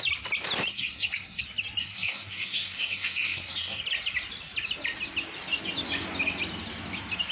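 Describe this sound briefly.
A flock of half-grown chicks peeping and chirping constantly while they feed on scattered grain, with a few sharp clicks now and then.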